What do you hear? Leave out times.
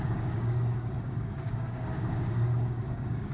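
Robotic combat vehicle's engine running with a steady low drone that swells and eases slightly, heard close up from on the vehicle's hull.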